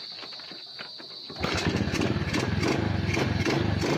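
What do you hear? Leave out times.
Small motorcycle engine being started after a carburetor overhaul.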